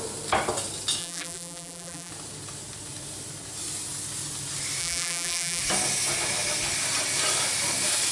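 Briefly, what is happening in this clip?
Swordfish steaks sizzling on a hot gas barbecue grill.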